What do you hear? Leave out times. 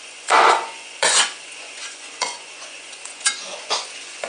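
Kitchen knife chopping a poached chicken into pieces on a wooden cutting board: about a dozen sharp knocks at uneven intervals, with quieter knife and meat handling sounds between them.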